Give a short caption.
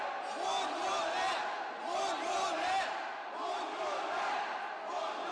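A large crowd shouting together in a big echoing hall, many voices at once.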